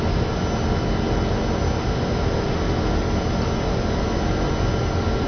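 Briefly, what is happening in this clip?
Singapore MRT electric train running at steady speed, heard from inside the car: a constant low rumble with a steady hum of motor tones and no change.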